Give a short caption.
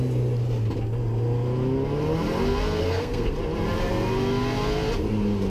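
Rally car engine heard from inside the cabin on a timed stage, revving hard under acceleration and dropping as the driver lifts and brakes for corners.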